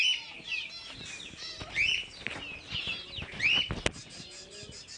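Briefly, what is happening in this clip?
A flock of rose-ringed parakeets calling with many short, quick chirps and squawks throughout while they feed, broken by a few brief sharp noises.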